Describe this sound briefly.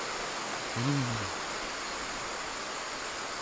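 Steady rushing hiss of a flowing river.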